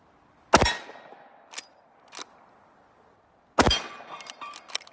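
Two shots from a .45 Colt Model 1892 lever-action rifle with a 12-inch barrel, about three seconds apart, each with a short ringing tail. Between them the lever is worked with two clicks, and after the second shot it is cycled again with a quick run of lighter clicks.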